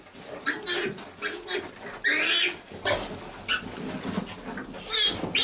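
A litter of five-day-old piglets suckling at a sow, giving short high squeals, one longer and louder about two seconds in and several close together near the end, over the sow's low, repeated grunts.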